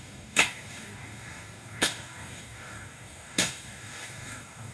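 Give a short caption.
A hand tool pounding the soil floor of an earthen tank to level and firm it.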